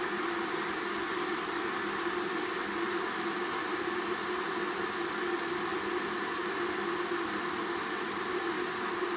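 Philips stainless-steel electric kettle heating water, a steady hissing rumble that stays even throughout.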